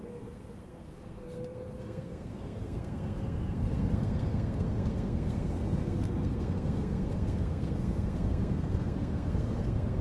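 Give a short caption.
Airbus A380's four Engine Alliance GP7200 engines spooling up to takeoff thrust, heard from inside the passenger cabin.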